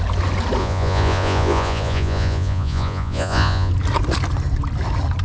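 Seawater sloshing and gurgling among breakwater rocks, with a few splashes, the loudest about three and a half seconds in, as a hooked kingfish is pulled out of the water.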